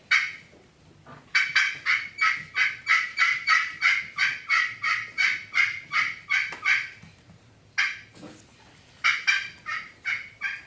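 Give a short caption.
Friction turkey call played by hand, giving a hen turkey's assembly call.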